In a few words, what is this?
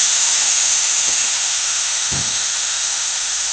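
frying food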